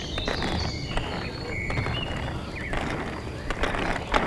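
Small birds chirping in short, high notes, with footsteps on stone paving near the end.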